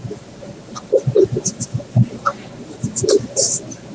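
Dry-erase marker writing on a whiteboard: a few faint, short strokes with gaps between them.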